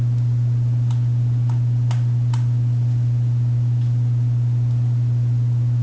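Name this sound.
electrical hum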